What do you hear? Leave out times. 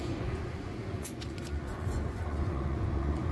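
Steady low rumble and hum of the refrigeration rack's condenser machinery still running, with scattered short metallic clicks of a driver working the screws of a condenser fan motor's electrical cover.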